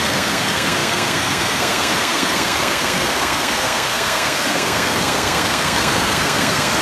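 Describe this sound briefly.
Water pouring over a river weir: a loud, steady rush.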